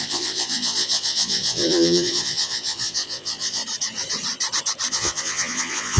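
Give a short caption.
Felt-tip marker scribbling rapidly back and forth on chart paper, shading a solid black area: a faint, dry rubbing hiss.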